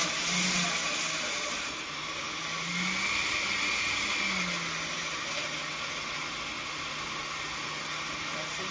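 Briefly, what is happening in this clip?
Countertop blender running, blending a pink strawberry and strawberry-yogurt mixture with a steady motor hum.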